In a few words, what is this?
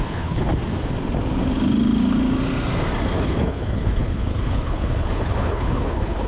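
motorcycle engine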